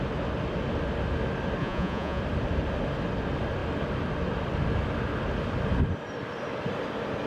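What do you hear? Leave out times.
DB Class 102 (Škoda 109E) electric locomotive rolling slowly into a station at the head of a regional train: a steady low rumble with a faint whine.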